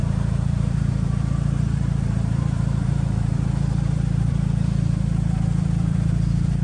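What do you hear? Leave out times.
Mitsubishi Lancer Evolution VIII MR's G-Force built 4G63 turbocharged inline-four idling steadily, heard through its large single-tip aftermarket muffler.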